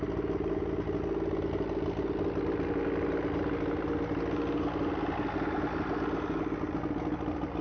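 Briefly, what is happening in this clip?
Force 75 two-stroke outboard running out of the water on a flushing hose, idling steadily during a diagnostic test run.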